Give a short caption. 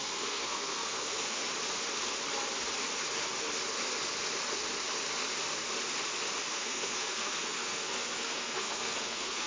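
Small waterfall pouring into a shallow pool, a steady rushing hiss of falling water.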